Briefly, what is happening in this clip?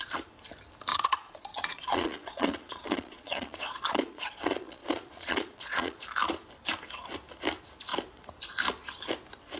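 Hard, clear ice being bitten and crunched between the teeth.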